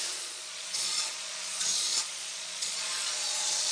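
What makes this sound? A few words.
angle grinder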